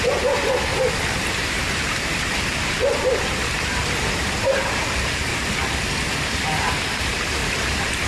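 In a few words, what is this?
goose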